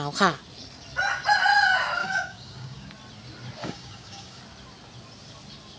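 A rooster crowing once, starting about a second in and lasting about a second and a half.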